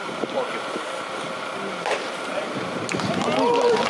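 A baseball pitch hitting the catcher's mitt with a single sharp pop about two seconds in. Near the end comes a loud shouted voice, the home-plate umpire calling a strike, over faint spectator chatter.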